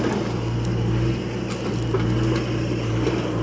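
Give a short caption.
John Deere 60G compact excavator's diesel engine running steadily while it digs, with a few knocks of the bucket in the dirt.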